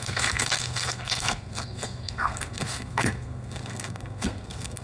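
Freshly activated clear slime with fruit-slice pieces, still full of air bubbles, being squeezed by hand and pressed into a small jar. It makes a dense run of sticky clicks and crackles for the first second and a half, then scattered single pops.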